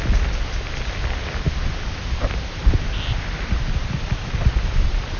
Exploración nocturna con hidrófonos de la balsa próxima a El Vilar, en la que habitan una gran cantidad de anfibios.